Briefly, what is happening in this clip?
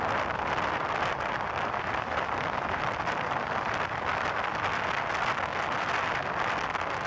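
Steady rush of wind and wheel-on-rail noise from an express passenger train running at speed, heard from its open door, with wind buffeting the microphone.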